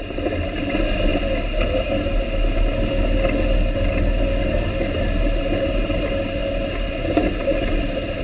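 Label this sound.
ATV engine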